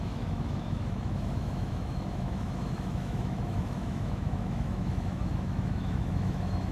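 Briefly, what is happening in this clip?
Engine of a wooden cargo dhow running with a steady low drone as the boat motors past.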